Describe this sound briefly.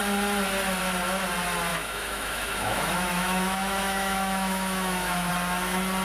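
Large vertical band sawmill running and cutting a log: a loud steady machine hum whose pitch dips and recovers again and again, with stretches where it holds steady.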